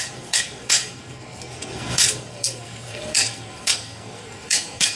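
Gatka sparring sticks striking each other and small round hand shields: a quick, uneven series of about nine sharp clacks.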